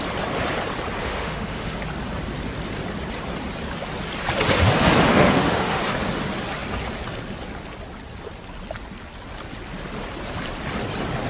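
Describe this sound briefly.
Sea waves washing onto a rocky shore.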